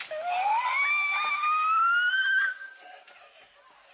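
A young boy's long, loud yell that rises steadily in pitch for about two and a half seconds and stops a little before the end, as he rides down an enclosed plastic tube slide.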